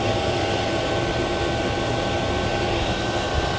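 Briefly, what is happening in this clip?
Chinese diesel air heater running at full power with the burner lit.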